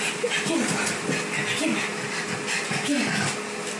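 Pug making a string of short vocal noises, several in four seconds with the loudest about three seconds in, worked up over a ball toy.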